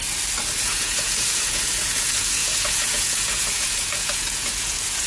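Diced tomatoes frying in oil in a nonstick pan: a faint, steady sizzle with a few small pops and ticks, as chopsticks stir them.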